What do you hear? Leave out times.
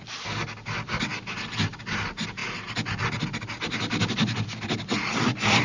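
Pencil drawing on paper: faint, continuous scratching of graphite across the paper in uneven strokes.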